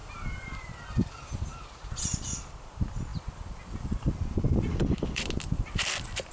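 Durian's spiky husk being pried apart by hand: uneven rustling and creaking of the tough rind, with sharp cracks as it splits a little over one and a half seconds in and several more between about four and a half and six seconds in.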